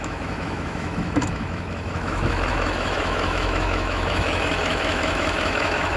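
Truck engine running at low speed with a steady low rumble, which grows a little louder about two seconds in.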